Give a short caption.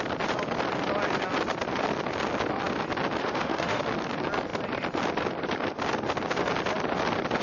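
Wind rushing over and buffeting the microphone in the open bed of a moving pickup truck, a steady dense rush that covers all other sound.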